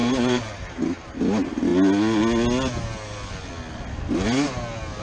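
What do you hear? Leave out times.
Dirt bike engine heard from on board, revving up and dropping off repeatedly as it is ridden over a dirt track, its pitch climbing on the throttle and falling between.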